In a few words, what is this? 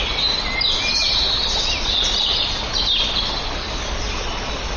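bird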